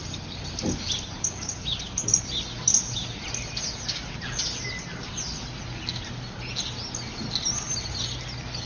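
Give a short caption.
Songbirds singing.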